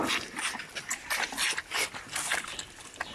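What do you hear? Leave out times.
Moose calves feeding at close range: one sucks milk from a plastic bottle while others chew and strip willow branches, giving irregular clicks, smacks and leaf rustles.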